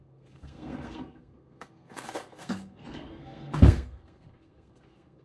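Kitchen handling noises: bursts of rustling and scraping with a few clicks, then a heavy thump just before four seconds as a fork is pushed into a ceramic salad bowl.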